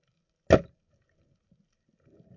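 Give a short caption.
Underwater recording.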